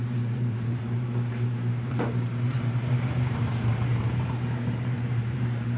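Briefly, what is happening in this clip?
Electric hair clippers running with a steady low hum.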